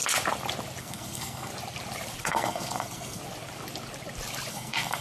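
Water trickling, with three short sharp sounds about two and a half seconds apart, the middle one the loudest.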